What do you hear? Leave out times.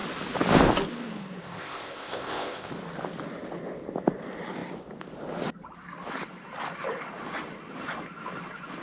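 Outdoor harbour ambience: wind buffeting the microphone and seawater lapping.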